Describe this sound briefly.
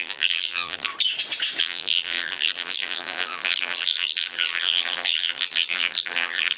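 Budgerigars chattering and chirping in a dense, continuous warble.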